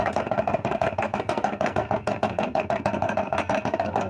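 Electric grain mill grinding egg shells into powder, running with a loud, fast, even rattling clatter of about ten strokes a second.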